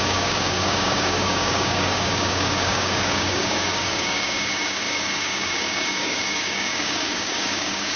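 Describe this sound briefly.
Okamoto ACC-84EX CNC surface grinder running: a steady machine hum with hiss.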